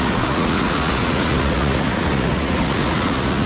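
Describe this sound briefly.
Atlantic surf breaking and washing up the sand in slow surges that rise and ease.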